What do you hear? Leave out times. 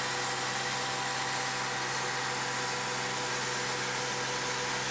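Steady drone of concrete batch plant machinery.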